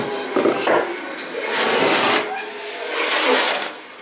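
A wooden cutting board handled on a wooden tabletop: two sharp knocks as it is set down, then two longer scraping slides of wood over wood.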